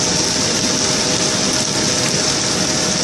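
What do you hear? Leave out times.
Steady kitchen noise at the stove: an even hiss with a faint steady hum underneath.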